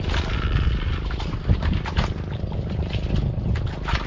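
Boat engine running steadily in a low drone, with scattered light clicks and clatter from plates and eating.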